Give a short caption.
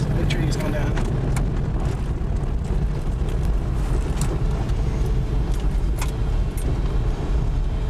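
Steady low rumble of a vehicle driving on a gravel road, engine and tyre noise heard from inside the cab.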